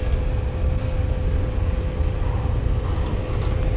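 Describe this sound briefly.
Intermodal freight train climbing the grade as its cars roll past: a steady low rumble of wheels on rail.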